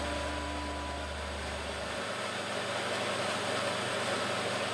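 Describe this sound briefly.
Steady rushing noise of a kitchen extractor hood fan running over a gas hob.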